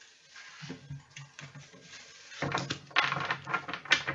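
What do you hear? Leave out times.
Trading cards and their packaging being handled and cleared off a table: a run of clicks, taps and rustles.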